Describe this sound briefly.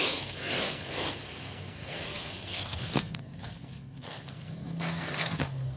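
Dry fallen leaves rustling and crunching in irregular bursts as they are scooped up and walked through, with footsteps in the leaves.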